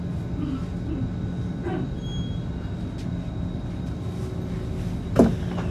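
Steady electrical hum of a stationary Kawasaki C151 metro train. About five seconds in comes one sharp thump, then a faint tone falling in pitch.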